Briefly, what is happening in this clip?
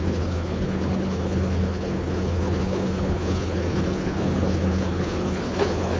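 Steady low drone of a ship's engines, with wind and water noise.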